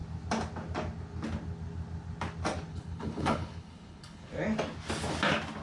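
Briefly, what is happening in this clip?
Light clicks and knocks of plastic parts being handled as a large RC plane tundra wheel is turned and fitted onto its wire landing-gear axle.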